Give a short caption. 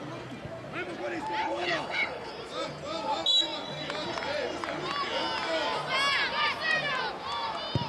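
Children's and adults' voices shouting and calling across a football pitch, with a few sharp knocks of the ball being kicked.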